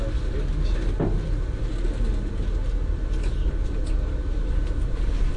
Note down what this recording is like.
A ten minute meditation sitting on the Quiet Coach of a train from London Waterloo to Weymouth. (Binaural PM-01s with Tascam DR-05)